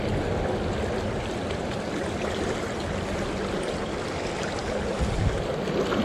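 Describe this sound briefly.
Shallow, fast stream rushing and gurgling over rocks close by, steady throughout.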